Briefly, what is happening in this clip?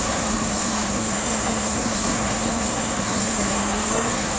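Tree trimmers' power equipment running, a continuous motor drone.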